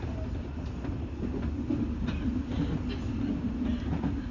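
201 series commuter electric train running along the line, heard from inside the driver's cab: a steady low rumble of wheels on rail, with scattered short clicks.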